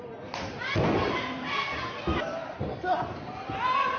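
Wrestlers slamming onto a wrestling ring's canvas: several hard thuds, the loudest about a second in, with shouting voices around them.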